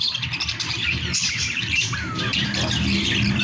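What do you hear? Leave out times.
Male budgerigar chattering in a rapid, unbroken stream of short high chirps, squawks and warbles.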